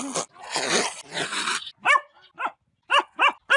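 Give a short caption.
A cat hissing and spitting with a low growl in it.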